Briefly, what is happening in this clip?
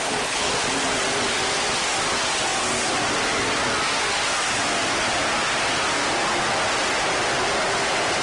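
A pack of dirt-track modified race cars racing at full throttle, several engines overlapping with wavering pitches as they rise and fall through the turns. The sound is very loud and steady throughout.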